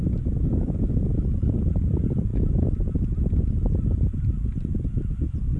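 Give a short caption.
Wind buffeting the microphone.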